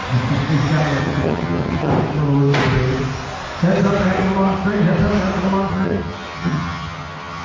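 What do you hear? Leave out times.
Electric 4wd RC buggies racing on an indoor carpet track: a thin motor whine and tyre hiss.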